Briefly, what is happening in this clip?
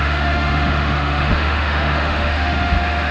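Renault 110.54 tractor's diesel engine running steadily under load as it hauls a trailer of about 3.5 tonnes of wet seaweed through sticky mud, with a whine above the engine note.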